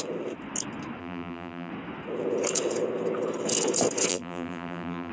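Plastic-sealed packets of herbal powder crinkling and rattling as they are handled and shuffled in a cardboard box, with short crisp crackles. A faint steady buzz runs under it for about two seconds in the middle.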